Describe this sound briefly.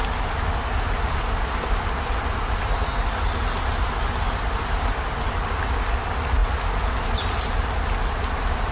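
Steady rain falling, an even hiss.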